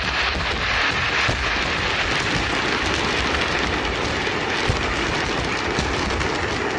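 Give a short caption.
A rapid-fire fireworks display: many shell bursts overlapping into a continuous crackle, with bangs scattered throughout and a steady level.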